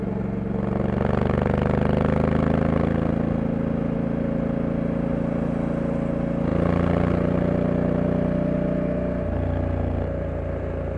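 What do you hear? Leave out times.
Honda Africa Twin 1100 DCT's parallel-twin engine on its stock exhaust, running under way at an easy pace.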